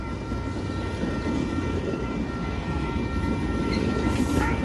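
Metra bilevel commuter cars rolling past at close range: a steady rumble of steel wheels on the rails, with faint steady high tones over it.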